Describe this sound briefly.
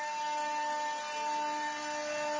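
Chencan stone CNC router's spindle running at a steady whining pitch while its bit carves a relief into a stone slab, with a grinding hiss under the tone.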